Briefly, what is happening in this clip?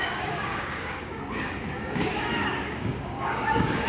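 Basketball bouncing on a gym floor during a youth game, over the chatter and calls of players and spectators, echoing in a large hall. A few short high squeaks come through.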